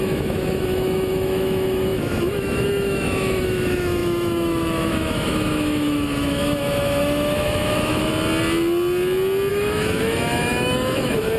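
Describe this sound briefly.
Motorcycle engine at speed on a race track.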